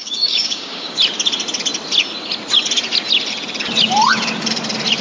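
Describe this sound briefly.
Birdsong ambience of many quick high chirps.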